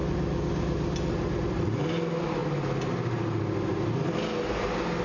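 Ford Mustang GT's V8 running through its stock exhaust: a steady, muted note, with the revs rising about one and a half seconds in and settling back near the end.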